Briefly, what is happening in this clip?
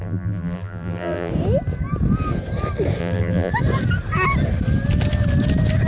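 A team of Greenland sled dogs howling and yelping together at feeding time, many voices gliding up and down over one another.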